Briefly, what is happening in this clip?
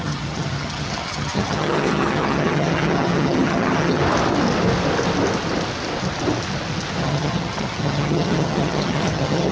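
A large flock of white cockatoos screeching together, a dense continuous din of many harsh calls.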